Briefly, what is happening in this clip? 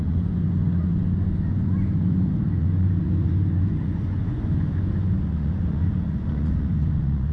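Steady low hum and rumble, even in level throughout, as the slingshot ride's capsule is let down on its cables.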